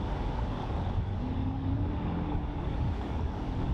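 A McLaren 570S Spider's twin-turbo V8 running as the car drives off slowly in city traffic, mixed with steady street traffic noise. A low engine note rises a little about one and a half seconds in.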